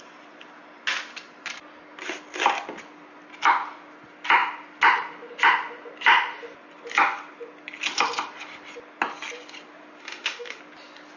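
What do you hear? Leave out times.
Cutlery and dishes clinking: a string of sharp taps and clinks of utensils against plates and bowls.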